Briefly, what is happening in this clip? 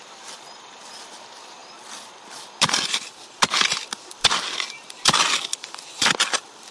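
Sharp knocks from hand tools at work: a quick run of about nine strikes.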